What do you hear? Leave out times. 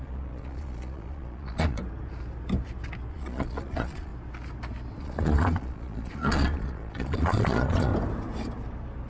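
A steady low engine drone runs throughout.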